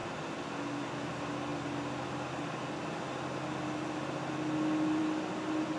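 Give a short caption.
Diesel train running along the track, heard from inside the car: a steady rumble and hiss of the wheels on the rails with a low engine drone whose pitch shifts a few times.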